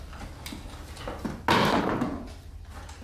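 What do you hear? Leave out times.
Wooden boards handled in a plastic bucket: light scraping and knocking.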